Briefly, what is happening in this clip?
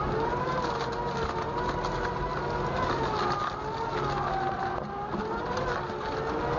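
Mobile wood shredder running with a log in its hopper.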